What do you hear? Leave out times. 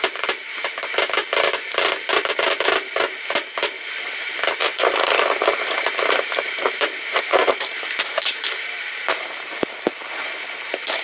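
Steel parts of a buggy's chain-drive spool clinking and rattling as they are handled and set down on a concrete floor, in irregular clusters of sharp clicks.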